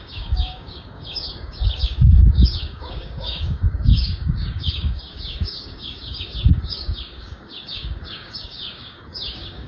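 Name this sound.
chirping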